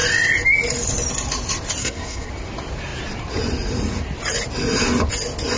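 A scraper blade scraping thick old oil and grease build-up off a steel drive shaft, in irregular short strokes.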